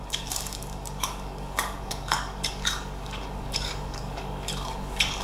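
Close-up chewing of crunchy food, Thai-sauce chicken feet with crisp green mango: irregular crisp crunches and wet mouth clicks over a steady low hum.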